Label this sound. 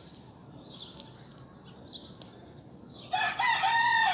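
rooster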